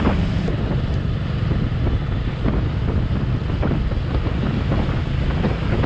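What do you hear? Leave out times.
Motorcycle engine running steadily while riding, with heavy wind rushing over the microphone.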